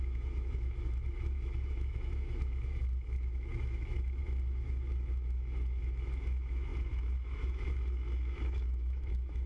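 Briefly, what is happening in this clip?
Motorcycle cruising at steady highway speed: a loud, even engine and road rumble with wind noise, unchanging throughout.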